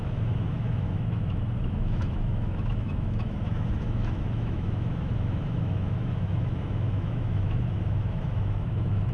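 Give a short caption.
Heavy truck's diesel engine and tyre noise heard from inside the cab while driving, a loud, steady low drone.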